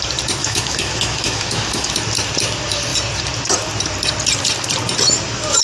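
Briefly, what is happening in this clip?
A metal fork mashing set jelly in a glass bowl: irregular clinks and taps of the fork against the glass, with soft squishing of the jelly.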